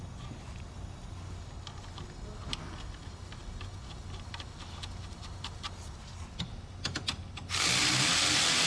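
Light metal clicks as bolts are set by hand into the engine torque mount, over a steady low hum. About seven and a half seconds in, a power tool on a long socket extension runs a torque-mount bolt down for about two seconds, with a slightly rising tone; this is the loudest sound.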